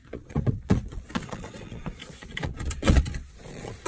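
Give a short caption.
Irregular clicks, knocks and rattles of hard plastic and metal as a car's factory radio head unit is unscrewed and worked loose from the dashboard.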